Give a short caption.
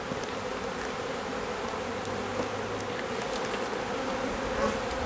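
Steady buzzing drone of a honeybee swarm, thousands of bees in the air and crawling over a hive's top bars.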